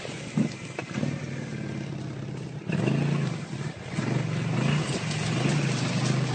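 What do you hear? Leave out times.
Snowmobile engine running under load, its pitch rising and falling with the throttle.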